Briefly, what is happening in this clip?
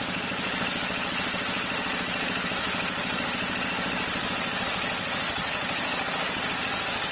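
Small stationary petrol engine running steadily at a constant speed. Its flywheel sits slightly off square on a makeshift aluminium key and is hitting the guard as it spins.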